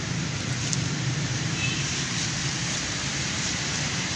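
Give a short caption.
A steady low mechanical drone, like a motor running.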